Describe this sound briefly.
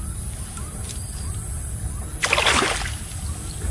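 Water splashing and dripping in short bursts as a wet gill net is handled and untangled in shallow field water.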